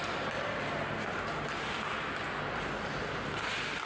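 Ice rink sound: a steady hiss of skate blades on the ice, with scattered sharp clicks of a hockey stick handling the puck and a cluster of clicks near the end as the shot is taken.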